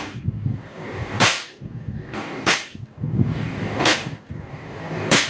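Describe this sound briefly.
Toy cap-gun revolver firing roll caps.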